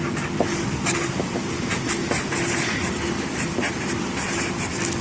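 A black marker writing on a sheet of paper: faint, irregular strokes as a line of text is written out.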